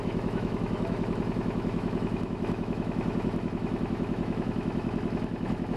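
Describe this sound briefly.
Wooden motor ferry boat's engine running steadily, with a fast, even throb that holds one pace throughout.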